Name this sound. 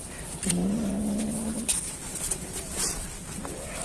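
cat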